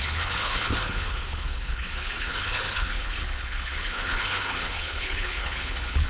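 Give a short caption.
A vehicle engine revving up and down again and again.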